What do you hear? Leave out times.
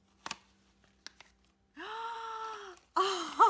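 A few soft clicks and taps of a paper box being opened.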